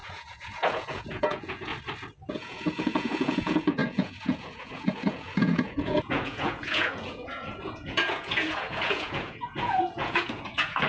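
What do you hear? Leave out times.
Pots being washed by hand: an aluminium pot rubbed and scrubbed, with irregular knocks and clinks of metal.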